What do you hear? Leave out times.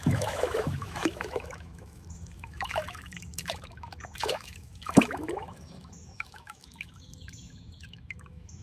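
Songbirds chirping over a quiet murmur of river water.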